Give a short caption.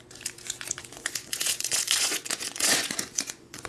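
Foil wrappers of 2019/20 Panini Hoops basketball card packs crinkling in irregular bursts as they are torn open and handled.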